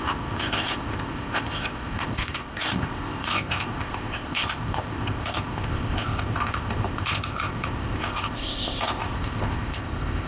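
Metal clicks, taps and knocks from a puller tool being worked on a Yamaha RX100 two-stroke crankcase half to press the crankshaft out, with a few louder knocks scattered through. The crankshaft comes free easily, without much hammering.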